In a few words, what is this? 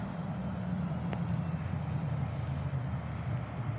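train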